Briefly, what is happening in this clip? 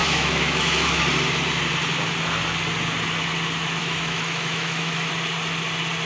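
Honda Freed's 1.5-litre four-cylinder petrol engine idling steadily.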